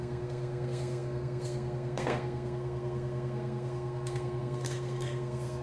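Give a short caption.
Steady electrical hum, with a few faint clicks and rubs of metal airsoft pistol parts being handled as the brass inner barrel is worked out of the barrel assembly.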